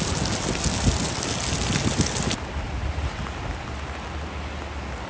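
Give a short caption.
Rain hissing steadily onto flooded river water.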